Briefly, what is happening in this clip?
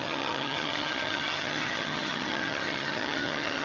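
Double-stack container train's steel wheels rolling past at speed: a steady rolling noise with high-pitched wheel squeal that comes in repeated falling tones as the trucks go by.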